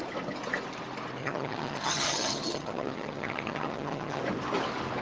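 Steady low hum of a fishing boat's engine with wind and water noise, and a brief hiss about two seconds in.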